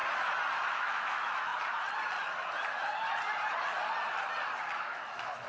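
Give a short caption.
A large audience laughing loudly and without a break.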